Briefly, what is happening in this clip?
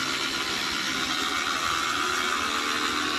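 Two impact drivers, a Milwaukee M18 Fuel Gen 3 and a DeWalt DCF840, hammering together as they drive long screws down into stacked lumber.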